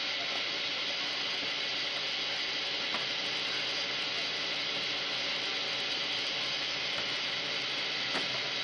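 Extrusion blow molding machine running: a loud, steady, even machine noise with a faint hiss. A light knock comes once near the end.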